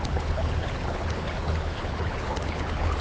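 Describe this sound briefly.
Bath water flowing and trickling steadily, with scattered small drips, over a low steady rumble.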